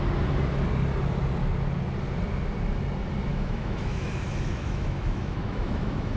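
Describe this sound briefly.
Road traffic: motorbike and car engines running and passing.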